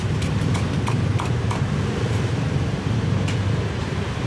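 Cleaver chopping roast pork on a thick wooden chopping block: a quick, uneven run of sharp knocks, several a second, over a steady low background rumble.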